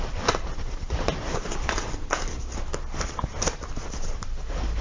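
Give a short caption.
Cards being shuffled and handled by hand, a run of irregular soft clicks and snaps.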